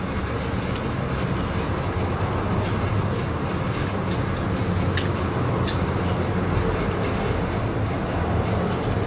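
Steady low hum and noise throughout, with a few sharp metallic clicks as welding pliers scrape spatter off the tip and outside of a welding torch nozzle; the strongest clicks come about four and a half and five and a half seconds in.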